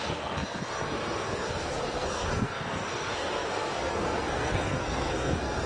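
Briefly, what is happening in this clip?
Airbus A320-232 jet with IAE V2500 turbofans, its engines running steadily on final approach.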